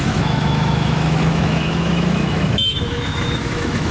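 Road traffic: motorcycles and cars driving past with engines running, a low steady engine drone that stops a little over halfway through.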